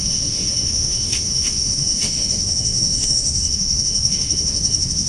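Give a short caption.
Steady high-pitched insect chorus with no break. A few sharp clicks and crackles come now and then from dry corn husks being handled and torn.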